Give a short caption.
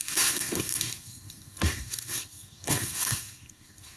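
Sickle blade chopping into a leafy sengon jawa branch.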